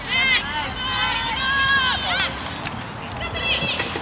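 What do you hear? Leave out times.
Several high-pitched voices shouting and calling out across a soccer field, the words not clear.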